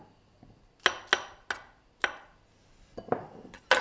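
Knife chopping chestnut mushrooms on a wooden chopping board: a few sharp, irregularly spaced strikes, the loudest near the end.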